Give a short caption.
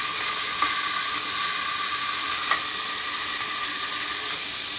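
Compressed-air-driven Vacula vacuum tool hissing steadily as it sucks brake fluid out of a master cylinder reservoir through a tube.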